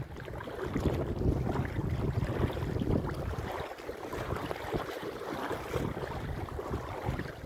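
Shallow mountain river flowing over a stony bed, with water babbling and lapping close to the microphone. Wind rumbles on the microphone, easing off briefly about three and a half seconds in.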